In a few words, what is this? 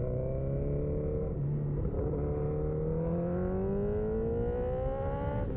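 motorcycle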